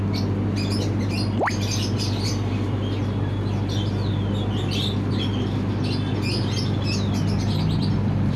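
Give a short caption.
Many small caged birds chirping busily, their short calls overlapping continuously, over a steady low hum.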